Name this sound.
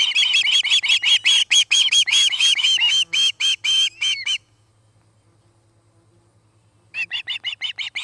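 osprey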